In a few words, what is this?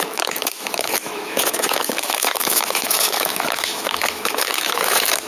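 plastic bag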